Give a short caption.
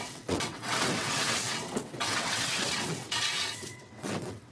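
A rake dragged back and forth through loose gravel.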